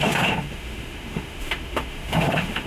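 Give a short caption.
Scrap lumber from a torn-out wall being handled and tossed, making repeated separate wooden knocks and clatters.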